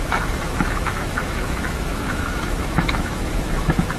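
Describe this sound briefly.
Horses walking: a steady patter of light hoof knocks.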